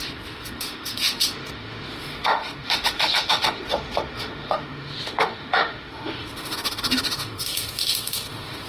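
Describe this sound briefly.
A kitchen knife chopping roasted eggplant on a wooden board in runs of quick taps.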